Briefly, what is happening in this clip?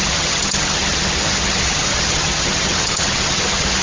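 Computer mouse button clicks, heard as about seven quick pairs of faint ticks spaced irregularly, over near-silent room tone with a faint steady hum.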